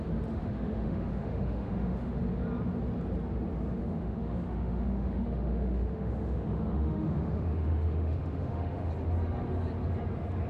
Inside the documenta hall during the documenta 13. The sound of a motor exhibition by Thomas Bayrle. In the background the sound of the exhibition visitors.
soundmap d - social ambiences, art places and topographic field recordings